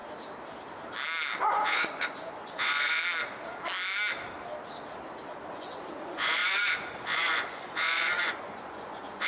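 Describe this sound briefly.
Australian raven calling again and again at a brushtail possum it is harassing: harsh, drawn-out caws in runs of two to four.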